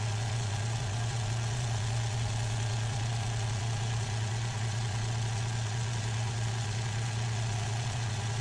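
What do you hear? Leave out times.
A socket ratchet clicking in quick runs as exhaust clamp nuts are tightened.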